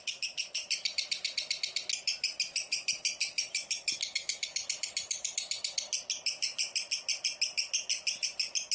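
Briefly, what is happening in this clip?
Lovebird ngekek.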